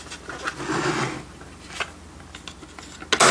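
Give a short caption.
Lovely Lamb hand-cranked toy sewing machine: after a few scattered clicks and faint fabric rustles.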